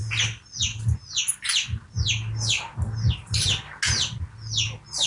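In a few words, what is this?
chirps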